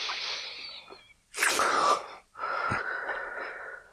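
A man's breathing close to the microphone: a long breath out, a sharp breath in about one and a half seconds in, then another long breath out.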